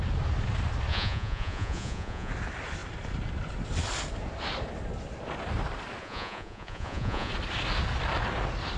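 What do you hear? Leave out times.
Wind buffeting the microphone while skiing downhill.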